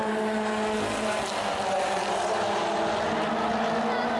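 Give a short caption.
Several Pro4 race truck engines running together at racing speed, their pitches shifting as the trucks pass and lap.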